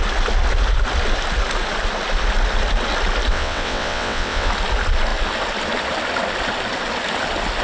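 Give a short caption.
Shallow rocky stream running over stones, an even rush of water with a low rumble underneath.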